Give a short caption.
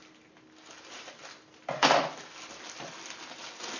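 Plastic packaging bag being opened: a few light scissor snips.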